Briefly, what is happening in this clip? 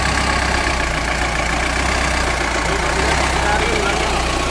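Mahindra Bolero engine running steadily at low revs as the vehicle crawls along concrete wheel tracks.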